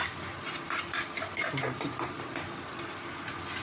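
Metal spatula scraping and clicking against a non-stick frying pan as crushed onions are stirred while frying in oil, over a steady sizzle. The stirring stops about two and a half seconds in, leaving only the sizzle.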